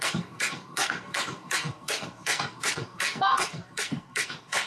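Jump rope slapping a wooden floor in a fast, even rhythm of about four to five sharp slaps a second, with soft thuds underneath. A short vocal exhale or grunt cuts in about three seconds in.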